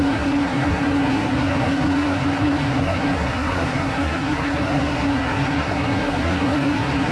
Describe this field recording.
Fête des Morts, Cimetière du Père Lachaise - Paris, Ventilation sous terre